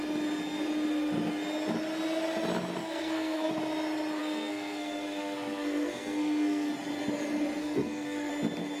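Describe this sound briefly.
Philips electric hand mixer running steadily with its beaters in thick brownie batter, with scattered short knocks.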